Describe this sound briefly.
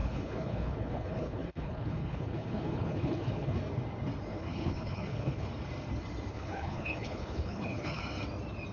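Sydney Trains S-set double-deck electric train pulling in along the platform and slowing down, with a steady low motor hum and wheel rumble.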